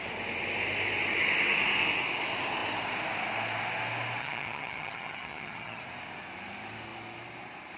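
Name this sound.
bus engine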